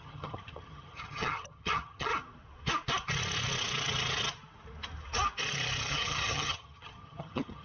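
Pneumatic impact wrench on a front suspension nut: several short blips, then two runs of hammering of about a second and a second and a half.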